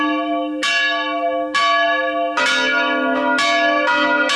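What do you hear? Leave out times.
Church bells ringing in a tower.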